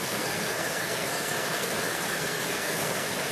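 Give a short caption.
Steady rainfall, an even, dense hiss.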